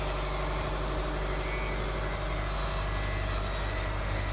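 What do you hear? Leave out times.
An engine aboard a pinisi boat running steadily.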